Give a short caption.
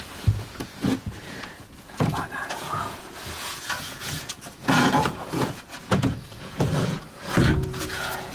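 Knocks, scrapes and rubbing as a metal-cased Victron Multiplus inverter/charger is handled and slid into a wooden under-seat locker, with one sharp knock late on, the loudest.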